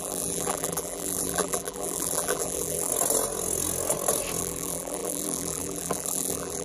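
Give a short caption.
Two metal-wheeled Beyblade tops, Cosmic Pegasus F:D and Diablo Nemesis X:D, spinning on a plastic stadium floor with a steady whirring scrape.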